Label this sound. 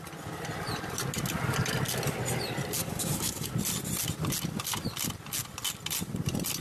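hand tools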